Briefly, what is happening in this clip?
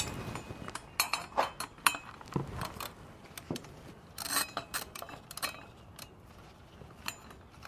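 Metal tools and exhaust parts clinking and clicking irregularly as motorcycle exhaust header pipes are worked on, some clinks ringing briefly.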